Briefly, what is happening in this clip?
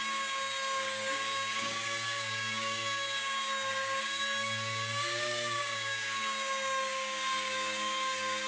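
Pneumatic dual-action orbital sander sanding the painted steel roof of a car down to bare metal to knock off old glue residue and rust. After a few knocks.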